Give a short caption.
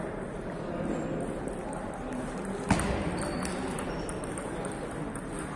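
Table tennis ball clicks scattered over a murmur of voices in the hall.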